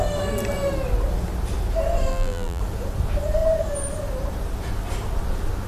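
Three drawn-out, wavering high-pitched calls in the background, the first the longest, over a steady low hum.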